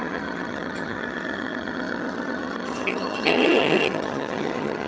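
Radio-controlled scale model trucks running, their engine-sound modules giving a steady truck-engine sound, with a brief louder burst about three and a half seconds in.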